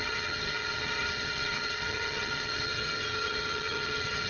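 Bohning cresting machine's small electric motor running steadily as it spins a wooden arrow shaft, a faint even hum with several steady tones.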